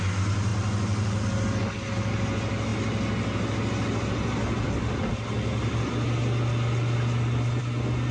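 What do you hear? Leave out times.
Motorboat engine running and speeding up, with the rush of wake water and wind.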